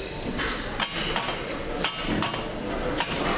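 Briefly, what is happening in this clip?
Iron weight plates and gym bar clanking: a string of irregular sharp metallic knocks and clinks, some ringing briefly.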